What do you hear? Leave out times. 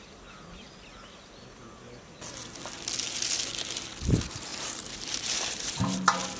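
Plastic-gloved hand rolling a batter-coated ball in dry breadcrumbs.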